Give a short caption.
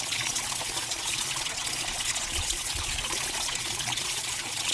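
Small waterfall trickling and splashing steadily into a lined backyard pond.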